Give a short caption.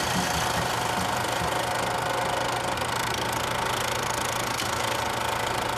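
Steady mechanical whirr with a faint rattle, the running sound of an old film projector added as an effect.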